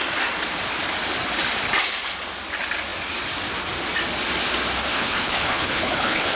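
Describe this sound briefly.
Loud, steady rushing noise on old camcorder audio, broken by several sharp knocks of skateboards hitting concrete.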